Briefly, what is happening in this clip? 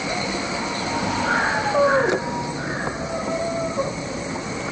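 Kitten growling and yowling in a standoff.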